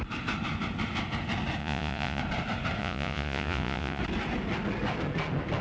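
Steam locomotive running, with a fast, even clattering rhythm.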